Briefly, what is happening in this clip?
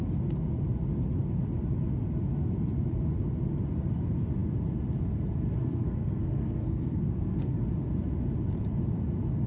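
Loud, steady roar of a Boeing 737's jet engines at climb power and air rushing past the fuselage, heard inside the passenger cabin, with a faint steady whine above it.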